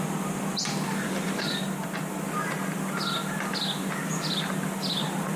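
A small bird chirping over and over, short high falling chirps roughly every half second, with a few faint metallic clicks as a wheel nut is turned off its stud by hand.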